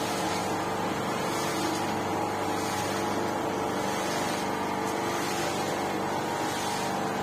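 An engine or motor running steadily, with an even hum and rumble that does not change.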